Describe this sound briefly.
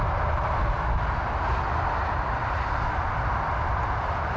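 Wind buffeting a body-worn camera's microphone: a steady rushing noise with an uneven low rumble.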